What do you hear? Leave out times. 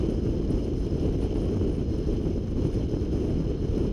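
Steady rush of wind buffeting a camera mounted on a car's bonnet at highway speed.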